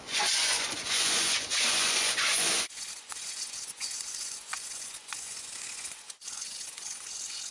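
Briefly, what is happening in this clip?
Ordinary hand saw cutting through a block of expanded polystyrene foam.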